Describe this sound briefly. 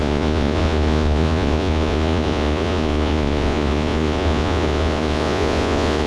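Ocean surf.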